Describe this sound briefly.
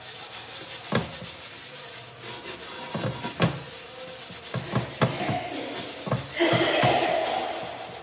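A sponge scrubbing a red painted metal lid with cleaning paste.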